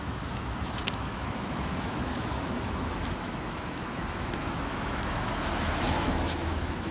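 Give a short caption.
Street ambience heard while walking: steady road-traffic noise.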